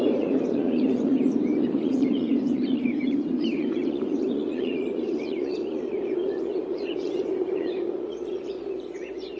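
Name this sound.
wind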